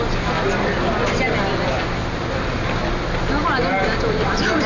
Taipei Main Station - Ticket office
Waiting in front of the Ticket office, Sony PCM D50 + Soundman OKM II